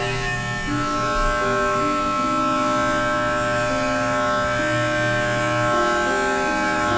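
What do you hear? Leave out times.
Corded electric dog grooming clippers running with a steady buzz while trimming the fur on a miniature schnauzer's head.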